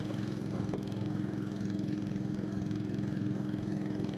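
Small boat engine running steadily at an even pitch.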